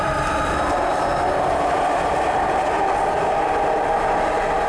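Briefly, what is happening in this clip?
Interior sound of a rapidKL ART Mark III metro car running on its linear induction motors: steady rolling noise with an electric traction whine in several tones.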